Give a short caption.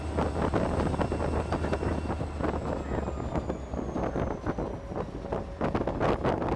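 Inside the cab of an EMD SD40-2 diesel-electric locomotive under way: the 16-cylinder two-stroke engine's steady drone and the wheels on the rails.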